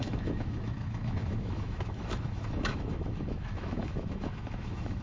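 Wind buffeting the microphone over a small boat on choppy open water, a steady low rumble, with two sharp clicks of gear being handled about two and a half and three seconds in.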